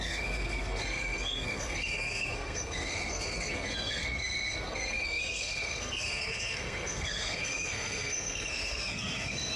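Freight cars (tank cars and empty centerbeam flatcars) rolling past, their steel wheels squealing in several high, wavering tones over a steady low rumble of wheels on rail.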